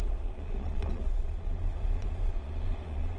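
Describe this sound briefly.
Steady low rumble of a car driving along at road speed, engine and tyre noise heard from inside the cabin.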